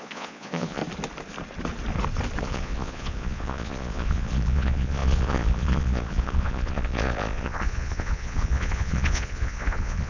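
Wind buffeting the microphone of a mountain bike rider's camera during a descent. It picks up about half a second in and grows louder past the middle, with frequent knocks and rattles of the bike over a rough trail.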